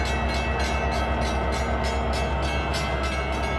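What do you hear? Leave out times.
Metra EMD SD70MACH diesel locomotive running steadily with a low engine drone, with a steady high ringing over it from grade-crossing bells.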